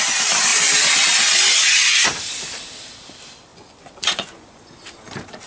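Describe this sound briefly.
Scoring wheel of a Sigma Kera-Cut large-format tile cutter scratching a long score line across 6 mm porcelain stoneware.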